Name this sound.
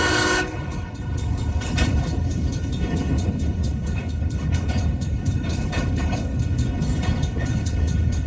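locomotive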